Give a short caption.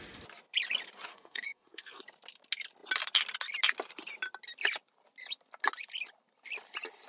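Rice being washed by hand in water in a rice cooker's inner pot: soft swishing and stirring of wet grains.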